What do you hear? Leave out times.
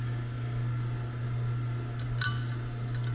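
Scattered light metallic clinks, about five, as a steel ball-bearing cage is worked into a Bonfiglioli final drive gearbox housing, with balls and cage knocking against the steel. A steady low hum runs underneath.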